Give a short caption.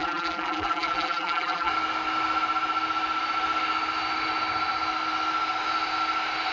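Airbus A330-223's Pratt & Whitney PW4000 turbofans at taxi idle: a steady, loud jet whine of several held tones over a rushing hiss.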